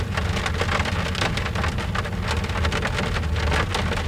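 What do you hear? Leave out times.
Rain drumming on a car's roof and windscreen, heard from inside the cabin as a steady dense patter of drops.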